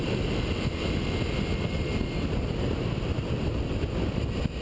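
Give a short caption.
Motorcycle riding at road speed, heard from a fairing-mounted camera: a steady engine drone under heavy wind buffeting on the microphone.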